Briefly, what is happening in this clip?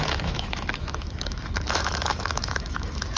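Rustling and crinkling close to the microphone, made up of many small crackles.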